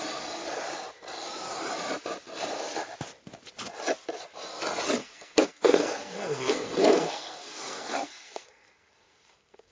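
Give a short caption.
Hand-cranked ice auger grinding and rasping as its blades bore into soft late-season lake ice.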